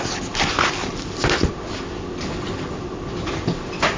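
An old hardback book being handled on a cutting mat: pages rustling, then the book closed and set aside. A few short knocks and rustles, the loudest about one and a half seconds in and another near the end.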